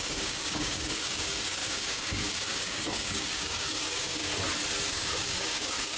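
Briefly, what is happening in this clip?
Chicken frying in hot grease in a skillet: a steady sizzle.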